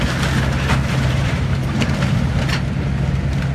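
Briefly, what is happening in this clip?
Diesel engine of a tracked excavator running steadily under load while it pulls down a wood-framed building, with repeated crashing and crunching of timber and debris.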